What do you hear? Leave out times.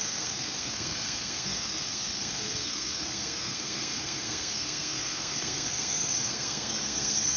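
Hurco CNC vertical mill running a small cutter at high spindle speed, cutting a linen phenolic clevis blank.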